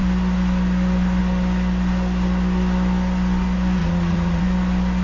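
Steady mechanical hum with a strong low tone and fainter overtones, unchanging throughout.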